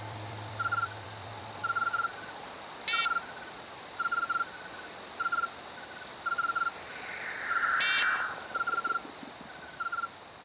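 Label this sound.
frog chirps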